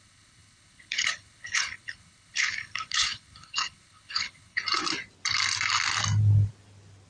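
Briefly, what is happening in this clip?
Small toy train being handled: scattered light clicks and taps as it is picked up, turned and set down.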